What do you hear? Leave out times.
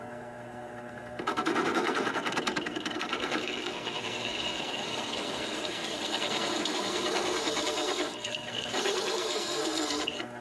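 Benchtop drill press running, its 5/8-inch bimetal hole saw cutting away the swaged collar around a wheel stud on a Willys brake drum hub so that the stud can be pressed out. The motor starts with a steady hum.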